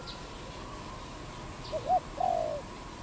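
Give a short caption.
Spotted dove cooing: low coos repeated in short groups of two or three.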